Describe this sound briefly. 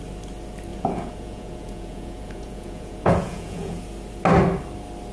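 Wooden spoon knocking against a non-stick pan of soup while stirring.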